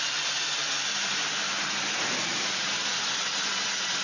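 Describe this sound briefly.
Automatic glass bottle washing machine running: a loud, steady mechanical noise with a low hum underneath that fades out for a while and comes back.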